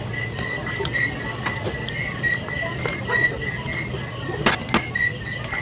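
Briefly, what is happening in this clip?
Metal spoon and fork clinking and scraping against a plate in scattered sharp clicks.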